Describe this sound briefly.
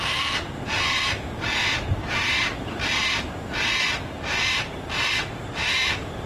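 Yellow-tailed black cockatoo calling over and over.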